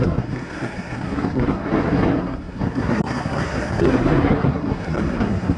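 Wind rushing over the microphone of a camera carried by a skier at speed, mixed with the hiss of skis on groomed snow, swelling and easing every couple of seconds.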